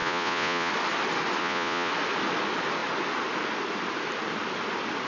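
Mountain stream rushing over a rocky bed, a steady rush of water. Just before the end it cuts off and a few notes of an intro tune begin.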